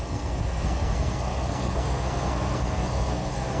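A vehicle engine running steadily, a low even hum.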